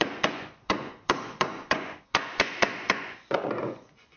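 F-clamps being set and tightened against MDF panels and plywood squares: a quick run of about a dozen short, sharp knocks and clicks, ending about three and a half seconds in.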